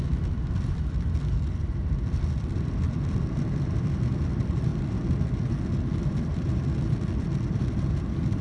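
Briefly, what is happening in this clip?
Cabin noise of a Boeing 737-800 rolling on the runway after landing: a loud, steady low rumble from the wheels and engines.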